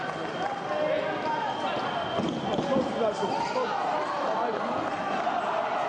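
Many overlapping, indistinct voices in a large, echoing hall, with occasional light knocks and thuds mixed in.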